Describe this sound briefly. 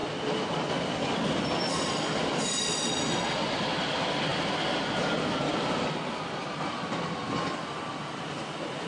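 Electric multiple-unit passenger train pulling out of the station, its wheels squealing on the curving track in several high-pitched bursts over the rumble of the carriages.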